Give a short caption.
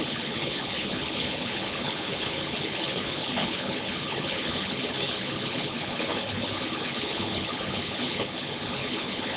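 Shrimp frying in oil in a metal wok: a steady sizzling hiss, with occasional light clicks of a metal spatula against the wok as they are stirred.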